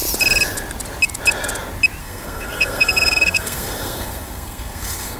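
A metal detector's handheld pinpointer beeping: short high beeps of one steady pitch, then a longer held beep about three seconds in, as it is worked through the dug soil to locate a small metal target.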